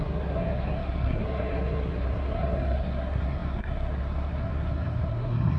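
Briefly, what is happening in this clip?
Solis 5015 tractor's diesel engine running steadily under load while pulling a disc harrow through the soil.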